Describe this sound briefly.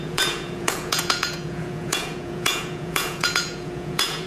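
Blacksmith's hand hammer striking a red-hot steel bar on an anvil while drawing it out between two shoulders.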